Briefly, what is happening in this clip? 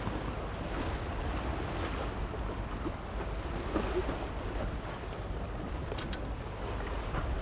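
Wind buffeting the microphone over the rush and splash of choppy sea water.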